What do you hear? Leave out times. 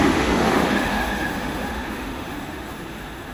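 Sydney Trains double-deck electric passenger train passing close by at speed.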